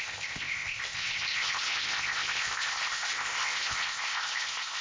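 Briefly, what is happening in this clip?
Battered chicken pieces deep-frying in a wok of hot oil, a steady crackling sizzle as they are lifted out with a wire mesh skimmer.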